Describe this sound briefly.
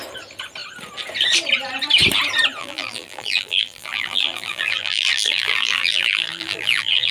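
A flock of budgerigars chattering and warbling continuously.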